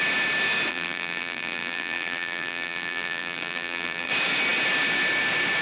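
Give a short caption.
F-104 Starfighter's J79 turbojet running steadily on the ground: a loud, even rushing hiss with several steady high whining tones, unchanging throughout, inside a hardened aircraft shelter.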